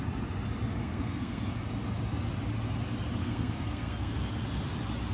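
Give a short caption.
Steady low rumble of jet aircraft and ground traffic heard across an airport apron.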